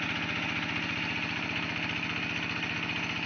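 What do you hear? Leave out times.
Kubota RD85 single-cylinder diesel engine on a Quick G1000 hand tractor running steadily under load while the tractor harrows paddy mud.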